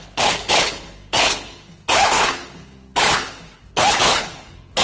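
A cordless impact wrench running a 14 mm socket on an extension, hammering skid plate bolts tight in about ten short bursts. Each burst has a brief motor whine and dies away quickly.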